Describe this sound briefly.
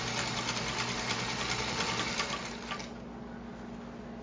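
Vintage Singer sewing machine with a belt-driven motor stitching through the layers of a quilt: a steady low hum.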